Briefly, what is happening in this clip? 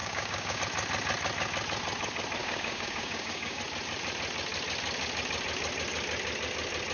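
Old Ford 3000 tractor's three-cylinder engine idling steadily with an even beat.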